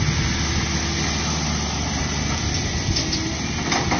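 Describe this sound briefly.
Diesel engines running steadily as a Komatsu hydraulic excavator digs and swings soil over to a six-wheel dump truck, with a few short metallic knocks from the working machinery.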